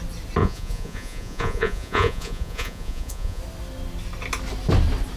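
Scattered clicks and knocks of a lawnmower wheel being handled and pushed back onto its metal front axle, with light clatter of small parts; the loudest knock comes about four and a half seconds in.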